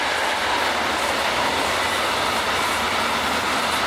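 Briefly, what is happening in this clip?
Freight train hauled by an electric locomotive passing close at speed: a steady rush of wagon wheels on the rails, with thin squealing tones that drift slowly in pitch.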